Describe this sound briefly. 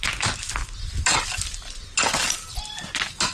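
Pickaxe striking hard, stony ground again and again in irregular strokes, with loose stones clinking and clattering as they are broken out and moved.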